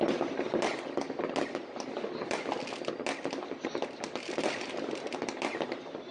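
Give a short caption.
Rockets and firecrackers going off all over a neighbourhood: a dense, unbroken run of sharp bangs and crackles, near and far.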